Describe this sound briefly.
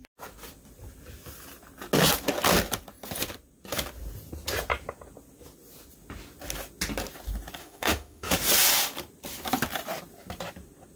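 Hand-handling sounds on a wooden tabletop: metal hobby tools gathered up.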